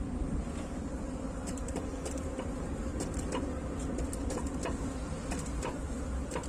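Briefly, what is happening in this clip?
Steady buzzing hum of a honeybee colony in a mud-wall hive cavity, with scattered sharp clicks and knocks as a hand works the frames and stones inside the opening.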